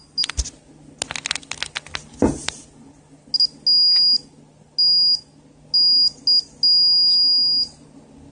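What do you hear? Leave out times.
Multimeter in continuity mode beeping with a steady high tone, seven beeps of varying length, each one marking the inductive proximity sensor detecting the copper board. Sharp clicks and knocks come between the first beep and the rest.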